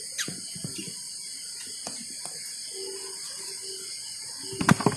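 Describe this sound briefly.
A steady high-pitched chorus of night insects, with scattered light clicks and rustles of dry bamboo debris.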